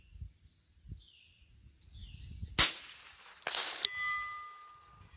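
A Ruger 10/22 .22 LR rifle shot about three seconds in. About a second later the bullet strikes a steel gong with a sharp clang, and the gong rings on with a few clear tones that fade, the sign of a hit on the target.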